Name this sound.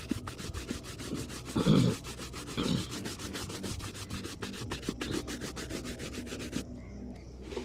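shoe brush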